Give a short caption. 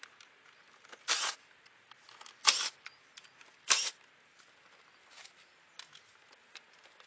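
The stock air intake of a Mini Cooper S R56 being taken apart by hand with a screwdriver: irregular clicks, knocks and clatters of intake parts and the tool.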